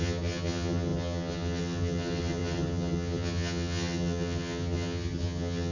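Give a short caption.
Hurricane-force wind blasting against the microphone in driving rain.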